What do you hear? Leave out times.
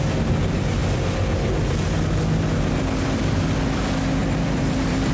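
A boat's engine running at a steady pitch as the boat travels across choppy sea, with water rushing past the hull and wind on the microphone.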